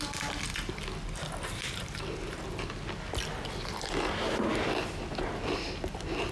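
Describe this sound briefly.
Close-up chewing of a mouthful of crisp lettuce leaf wrapped around rice, shrimp and chili paste, with irregular crisp crunches.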